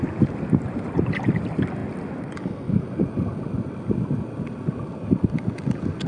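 Wind buffeting the microphone in gusts: an irregular low rumble with sharp thumps. It cuts off abruptly near the end, where quieter wind follows.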